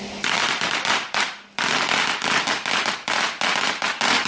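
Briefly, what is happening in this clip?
Ground fountain firework hissing steadily.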